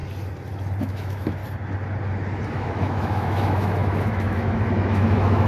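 A motor vehicle's engine running with a steady low hum, growing steadily louder.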